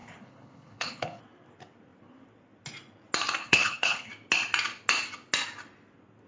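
Metal spoon clinking and scraping against a bowl and a glass blender jar as vanilla ice cream is spooned in: two clinks about a second in, then a quick run of about eight knocks and scrapes in the second half.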